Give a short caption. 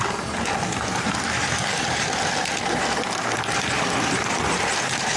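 S-gauge model train running: the small Flyonel Docksider switcher's motor and gears whirring steadily, with the wheels rattling over the track, heard from a camcorder riding on the flat car it pushes.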